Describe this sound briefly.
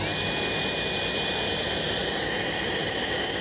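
Table saw starting up, its motor whine climbing to full speed.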